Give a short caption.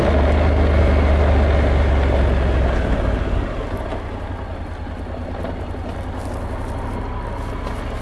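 Honda NC750X motorcycle's parallel-twin engine running on the move.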